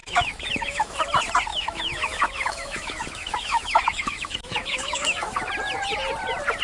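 Newly hatched chicks peeping: a fast, unbroken stream of short, high, downward-sliding peeps from several chicks at once.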